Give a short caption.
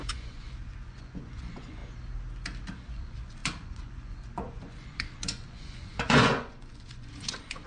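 Metal parts and hand tools clicking and knocking as a UTV's stock air intake is taken apart.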